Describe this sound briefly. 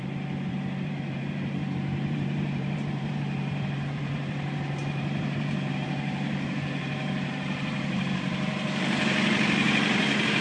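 Thermo King SB-210 trailer refrigeration unit running steadily, a diesel engine hum with fan noise. It grows louder.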